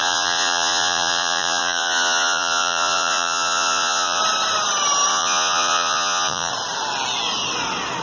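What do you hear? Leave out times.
Electric drill boring into a small metal part held in a bench vise.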